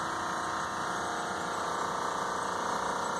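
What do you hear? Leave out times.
Large commercial split-system air-conditioning equipment running: a loud, steady machine drone from its fans and motors, with several humming tones held throughout.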